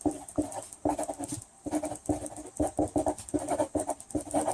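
A pen writing on paper: faint, short scratching strokes in an uneven run as a line of handwriting is written.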